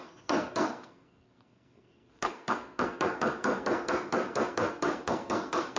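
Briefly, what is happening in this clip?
Ball-peen hammer rapidly striking a chisel held against a car body seam, chipping off old seam sealer.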